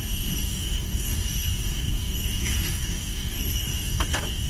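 Steady high-pitched insect drone over a low rumbling background, with a few faint clicks near the end.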